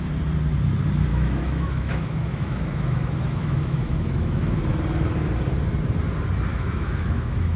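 A motor vehicle's engine rumbling steadily, the low sound of street traffic, with a single sharp click about one and a half seconds in.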